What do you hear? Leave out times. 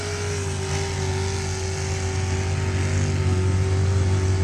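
Mud-bog truck's engine revving hard as it launches down a mud pit, with its tyres spinning and throwing mud.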